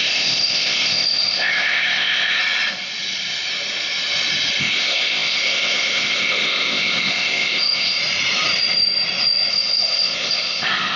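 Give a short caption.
Steam hissing from an ex-GWR tender steam locomotive moving slowly, the hiss stepping louder and quieter several times. Brief thin high-pitched squeals come and go a few times.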